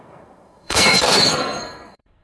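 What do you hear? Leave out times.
Shots from an A2-style AR-15 rifle (Bushmaster XM15-E2S, 5.56).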